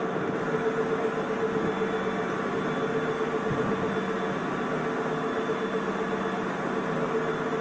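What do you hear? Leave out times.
Vertical-auger feed mixer wagon running, with a steady mechanical drone from its drive and the auger churning chopped forage.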